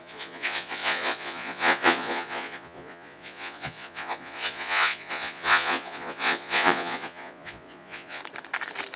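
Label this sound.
card pack wrapper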